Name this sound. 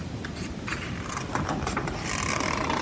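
page turn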